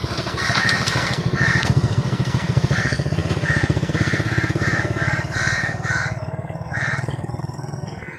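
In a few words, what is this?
crow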